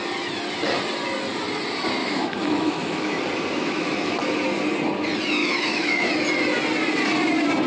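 WitColor Ultra 9200 eco-solvent large format printer, powered on and running, giving a steady mechanical noise with a few sharp clicks.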